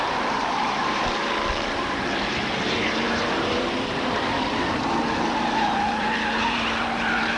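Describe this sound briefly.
Several Hot Stox oval racing cars running round the track, a continuous engine noise whose notes rise and fall as the cars pass and change speed.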